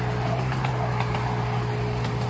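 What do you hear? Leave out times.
Miniature railway train running along the track: a steady low rumble with a thin, constant whine.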